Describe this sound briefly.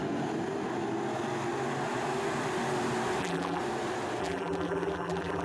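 Several IMCA Sport Mod dirt-track race cars' engines running together in a steady, loud mass of engine noise.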